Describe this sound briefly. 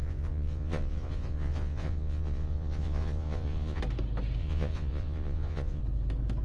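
Rain falling, with many individual drops ticking irregularly over a low steady rumble.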